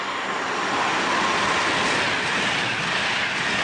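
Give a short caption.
A Frecciabianca train passing at high speed.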